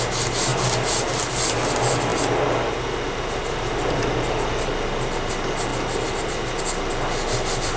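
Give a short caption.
Pencil lead scratching and rubbing across sketchbook paper in quick, repeated shading strokes, over a faint low hum.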